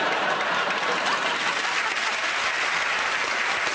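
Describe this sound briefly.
Studio audience applauding, breaking out suddenly and holding steady.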